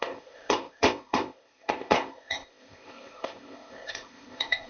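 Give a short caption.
Hammer blows on car body metal.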